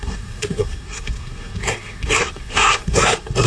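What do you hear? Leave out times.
Hands rubbing and pressing across a leather shoe sole.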